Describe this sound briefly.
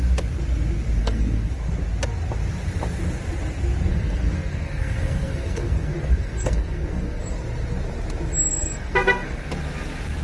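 Car driving.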